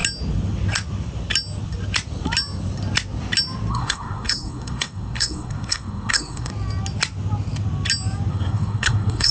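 Hinged metal lid of a flip-top petrol lighter being flicked open and snapped shut over and over: about seventeen sharp metallic clicks, each with a brief high ring, at roughly two a second, with a short pause about two-thirds of the way through.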